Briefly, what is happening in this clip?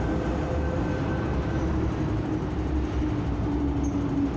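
MTR M-Train electric multiple unit running into the platform and braking to a stop: a steady rumble of wheels on track, with a whine that falls slowly in pitch as the train slows.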